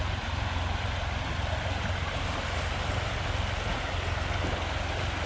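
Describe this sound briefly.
A river running steadily, an even rushing of water, with a low wind rumble on the microphone.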